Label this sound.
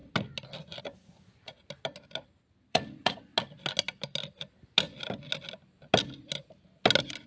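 hammer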